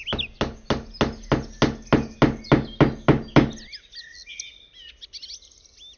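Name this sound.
knocking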